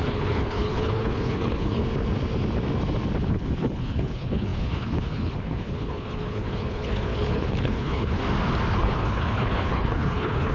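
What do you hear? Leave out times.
Motorcycle engine running steadily at cruising speed, with wind and road noise rushing past.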